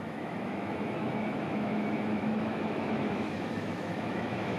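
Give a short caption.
Engine noise of a passing vehicle, a steady hum with a low drone and a faint high whine that creeps up in pitch, growing louder throughout.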